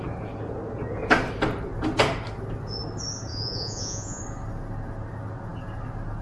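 Three sharp knocks in quick succession about a second in, then a bird calling once with a short run of high chirping notes, over a steady low hum.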